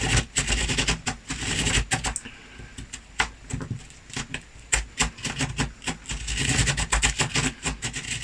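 Pen scratching on paper as a homemade cut-out spirograph gear is rolled around inside its toothed ring, with irregular small clicks and taps as the gear moves.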